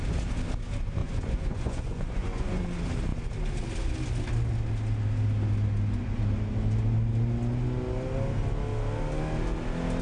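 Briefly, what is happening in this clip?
Spec Miata's four-cylinder engine heard from inside the cockpit at racing speed, revs climbing through the gears and falling away on braking and downshifts, over a steady hiss.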